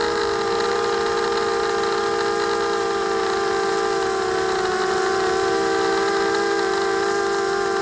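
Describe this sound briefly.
Quadcopter's electric motors and propellers whining steadily, heard from the camera on the quad itself, several pitches at once.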